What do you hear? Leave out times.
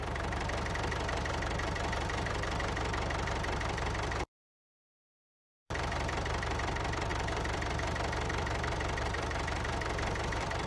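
Small electric gear motor of a home-made model tractor running steadily, a constant mechanical whine and rattle.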